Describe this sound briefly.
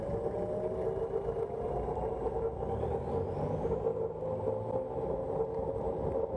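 Xiaomi M365 electric scooter riding on a wet road. Its front hub motor whines in a pitch that follows the speed.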